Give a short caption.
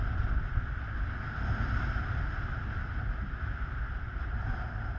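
Steady rush of wind over an action camera's microphone on a paraglider in flight, with low buffeting rumble underneath.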